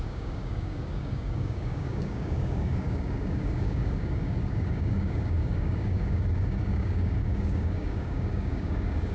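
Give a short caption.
Car cabin noise while driving on snow-covered roads: a steady low rumble of tyres and engine.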